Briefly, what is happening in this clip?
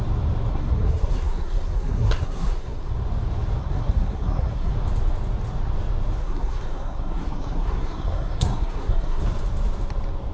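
Steady low rumble of a moving bus's engine and road noise, heard from inside the bus.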